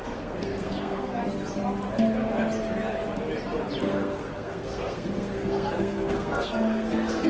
Jour de marché la très animée rue du commerce avec la terrasse du bar du marché, un joueur de hand pan se prépare.